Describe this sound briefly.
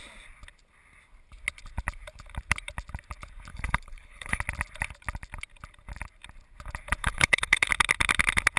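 Knocks, rattles and scraping from a GoPro camera in its housing on a dog's back harness, jostled as the dog moves and rubbed by the dog's fur.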